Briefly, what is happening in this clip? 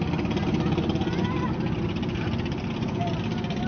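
A single-engine cargo trawler's engine running steadily as the boat passes under way.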